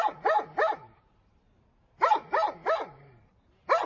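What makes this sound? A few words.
dog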